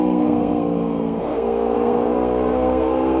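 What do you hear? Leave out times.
Honda CBR250RR's parallel-twin engine through an R9 GP stainless steel exhaust, under way.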